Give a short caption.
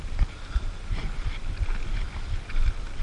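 Mountain bike riding fast down a dirt singletrack: a steady low rumble of tyres on the trail and wind buffeting the microphone, with occasional sharp knocks and rattles as the bike hits bumps.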